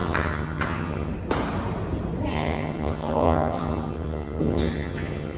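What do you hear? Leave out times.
Sharp taps and knocks at irregular intervals, about ten of them, echoing in a large hall, with people talking in the background.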